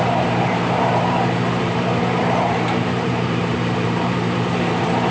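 Steady low mechanical hum of a running motor, even and unchanging throughout.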